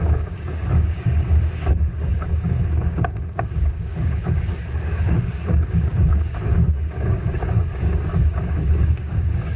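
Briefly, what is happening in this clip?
Musto Performance Skiff sailing fast: heavy wind buffeting on the camera microphone over water rushing and splashing past the hull.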